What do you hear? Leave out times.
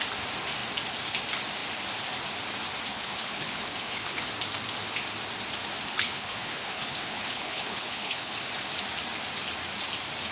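Heavy rain falling steadily onto wet, puddled pavement: a dense, even hiss with scattered sharp ticks of close drops.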